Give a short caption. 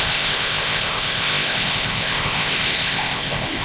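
Steam locomotive standing at the platform, hissing steam steadily.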